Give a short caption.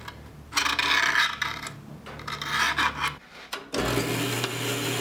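A steel scribe scratches in short strokes around a template on a black sheet of handle material.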